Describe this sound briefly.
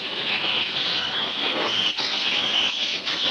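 Many caged mink squealing and chattering at once, a continuous high-pitched din of overlapping calls.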